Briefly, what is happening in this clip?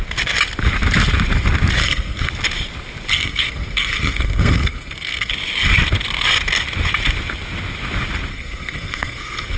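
Steady footsteps of crampons crunching on snow and rock.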